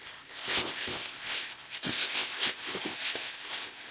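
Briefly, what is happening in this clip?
Plastic shopping bag rustling and crinkling as a cardboard shoebox is pulled out of it, with scattered light knocks from the box.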